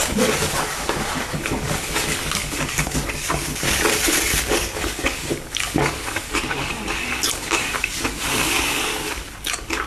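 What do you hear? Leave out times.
Close-up chewing of crispy fried potato fries: a person biting and crunching, with many small crackles and a few sharper crunches.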